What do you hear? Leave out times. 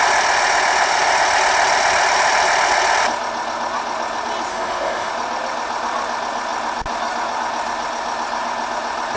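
Diesel engine of a small narrow-gauge tourist locomotive running steadily. Its tone changes abruptly a few times.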